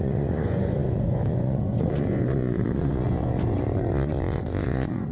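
Dirt bike engines running on a motocross track, revving with the pitch rising and falling as the riders work the throttle.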